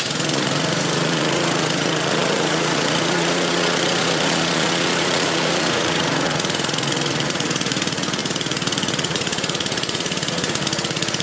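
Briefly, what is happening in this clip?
SV150 lawnmower engine, running on a Briggs and Stratton carburettor fitted in place of its own carb and governor linkages.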